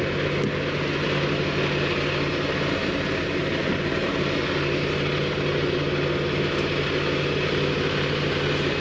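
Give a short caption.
Semi-truck diesel engine idling steadily.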